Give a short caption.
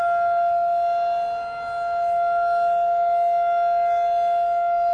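Federal Signal 2001-SRN rotating mechanical warning siren sounding its steady Alert signal: one loud held tone at constant pitch, swelling and dipping in loudness as the horn turns.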